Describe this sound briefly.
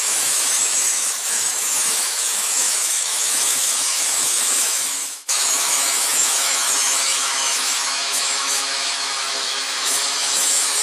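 Angle grinder with an aluminum grinding stone grinding down the edge of an aluminum plate: a loud, harsh, steady grinding.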